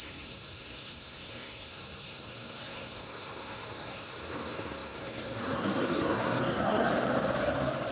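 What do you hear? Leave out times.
A steady, high-pitched chorus of insects buzzing in the grass.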